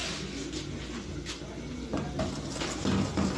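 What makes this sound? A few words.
spatula in saucepan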